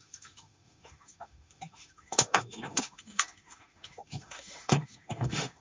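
Irregular clicks and knocks of fishing rods and reels being handled close by, in two clusters about two and a half and five seconds in, the later ones with a dull thud.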